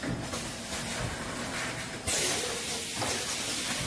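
Rotary ice-cup sealing machine running, a steady mechanical clatter with knocks, and a loud hiss a little over two seconds in that lasts under a second.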